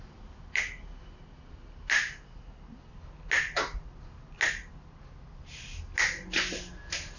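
A massage therapist's hands making sharp snapping pops, about nine in an uneven rhythm, some in quick pairs, the loudest near two seconds in and again near seven.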